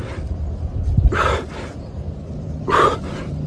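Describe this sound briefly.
A man breathing hard through push-ups.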